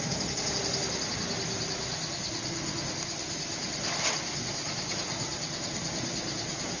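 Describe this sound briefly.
Steady machine hum with a faint wavering tone and a high hiss.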